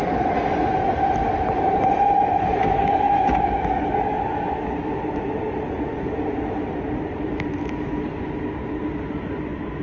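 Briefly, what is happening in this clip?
Siemens C651 metro train accelerating out of an underground station into the tunnel, with a rising motor whine over the steady rumble of wheels on rail.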